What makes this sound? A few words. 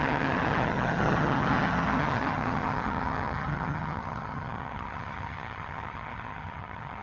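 jet engine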